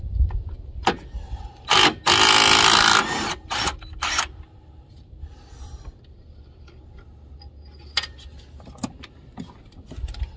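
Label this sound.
impact wrench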